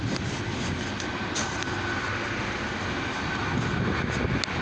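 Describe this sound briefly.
Train passing close by: a steady rumble of wheels on the rails.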